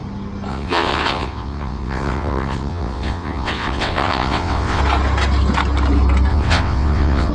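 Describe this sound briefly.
Empty aluminium cans clattering and rattling as they are swept with a push broom and tossed out of a wooden trailer bed.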